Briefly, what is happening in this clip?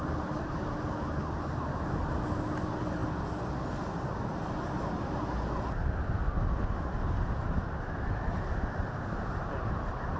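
Convoy escort sirens sounding over steady traffic and engine noise.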